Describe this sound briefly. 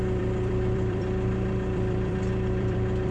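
Tractor diesel engine running steadily at raised revs, driving the hydraulics that tip a loaded trailer while the tractor creeps forward.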